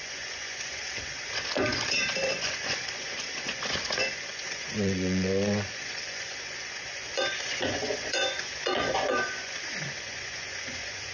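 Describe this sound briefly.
Eggs and mixed vegetables sizzling steadily as they fry in a stainless steel skillet.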